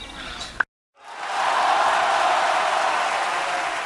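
Outdoor pitch ambience with a couple of sharp knocks, cut off suddenly under a second in. After a brief silence, a loud, steady rush of noise swells in over about half a second and holds, like applause or a crowd's roar laid over the end card.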